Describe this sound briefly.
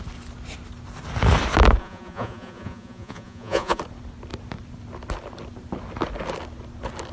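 Crinkling and rustling of torn toy packaging and a crinkle toy as a cat paws and noses at them on carpet.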